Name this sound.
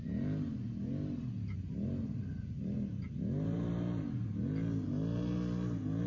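UTV engine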